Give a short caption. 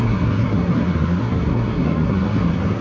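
Gas furnace running in heat mode, its blower fan, induced draft motor and burners together making a steady hum with several low, even tones.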